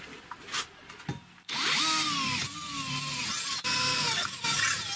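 Power drill boring into a square steel tube frame with a twist bit, starting suddenly about two seconds in and running with a wavering squeal as the bit cuts the metal. Before it, a few light clicks.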